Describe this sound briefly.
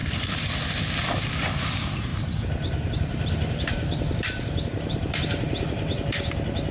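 Dry tree branches snapped by hand: a series of about ten sharp cracks at irregular intervals.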